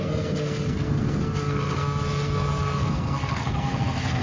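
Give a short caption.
Arctic Cat snowmobile engine running at speed.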